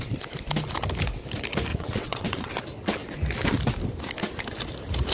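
Wrapper of a 1991 Fleer football card pack being torn open and crinkled by hand: a run of irregular crackles.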